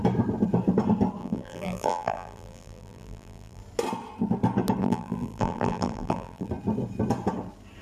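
Chestnuts rattling and rolling around inside a lidded pan as the pan is shaken, in two bouts of dense clattering with a quieter pause of about two seconds between them.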